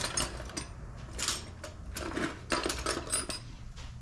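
Metal hand tools clinking and rattling as they are rummaged through: a run of irregular short clinks and knocks, with a sharper knock near the end.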